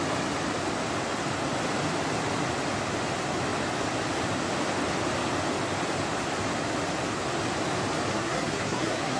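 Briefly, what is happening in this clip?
Fast, muddy water rushing and churning down a concrete irrigation canal and through a sluice gate, a steady, even rush of water noise.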